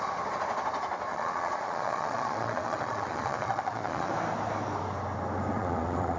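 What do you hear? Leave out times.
Class 165 Turbo diesel multiple unit running past and pulling away, its diesel engine drone fading as it goes. After an abrupt change, a Class 43 High Speed Train runs through at speed, engine and wheel-on-rail noise building and staying loud.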